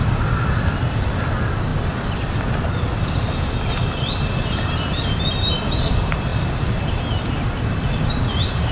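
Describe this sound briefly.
Many small birds chirping and twittering in short, overlapping, downward-sweeping calls over a steady low rumble of city traffic.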